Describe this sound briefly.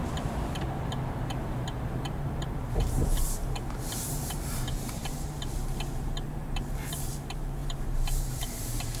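The Silverado's 3.0 L Duramax inline-six turbo diesel, heard from inside the cab, accelerating from a stop.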